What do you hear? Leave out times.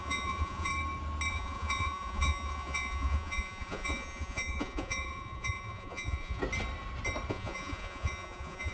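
Metra commuter train of bilevel gallery cars rolling past, with a low diesel rumble and the wheels clicking over rail joints.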